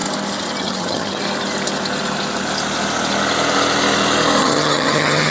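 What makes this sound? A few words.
motorcycle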